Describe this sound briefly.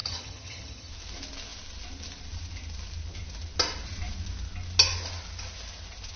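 A metal utensil scraping and clinking against a steel kadhai and plate as cooked sabudana khichdi is spooned out: scattered clinks and scrapes.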